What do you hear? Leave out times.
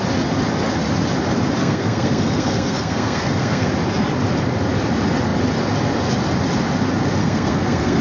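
Empty open timber wagons rolling past on the track: a steady, loud run of steel wheels on the rails, with clickety-clack as they cross the rail joints.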